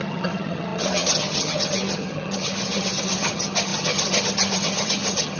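Cocoa powder being sifted through a small plastic tea strainer over a steel bowl, the strainer shaken and tapped: rapid dry ticking and rubbing that starts about half a second in, pauses briefly, then carries on until just before the end.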